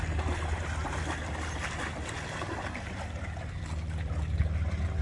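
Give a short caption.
Water splashing and trickling, over a steady low hum.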